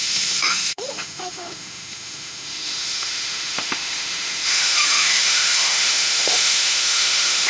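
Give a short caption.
Sliced onions sizzling in hot oil in a steel wok while a metal spatula stir-fries them, scraping and knocking against the pan.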